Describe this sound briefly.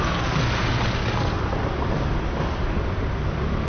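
Car driving through city traffic: a steady low rumble of engine and tyres on the road, with other traffic around.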